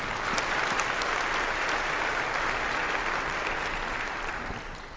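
Congregation applauding in a large sanctuary, a steady patter of clapping that dies away near the end.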